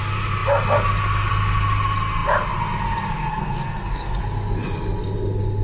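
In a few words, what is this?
cricket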